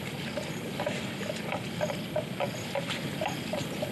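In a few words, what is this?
outdoor ambience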